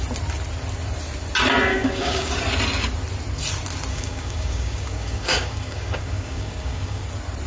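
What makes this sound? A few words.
wok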